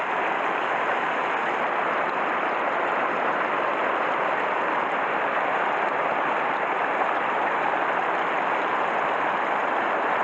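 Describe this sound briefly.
River water rushing over rocks in a shallow riffle: a steady, unbroken noise.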